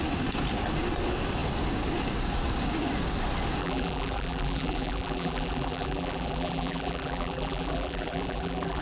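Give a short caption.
Steady wind and rolling noise on the microphone of a camera riding on a moving bicycle, dense and low.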